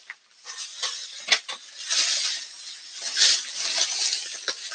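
Plastic packaging rustling and crinkling as small craft items are handled, in irregular bursts with a few light clicks.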